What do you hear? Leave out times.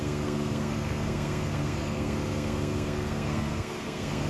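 A boat's engine running steadily at a constant pitch, heard from on board.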